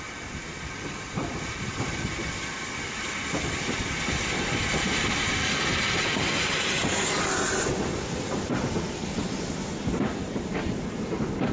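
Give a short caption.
Steam tank locomotive approaching and passing beneath.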